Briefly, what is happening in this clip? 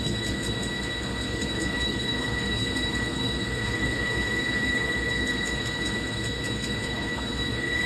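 Table saw running steadily with a constant high whine and hum.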